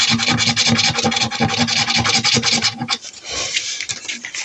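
Rapid back-and-forth scratching of the silver scratch-off coating on a £5 National Lottery scratchcard, stopping about three seconds in.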